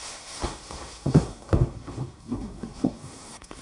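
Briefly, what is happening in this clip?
Tissue paper and plastic rustling as shoes are packed back into a cardboard box.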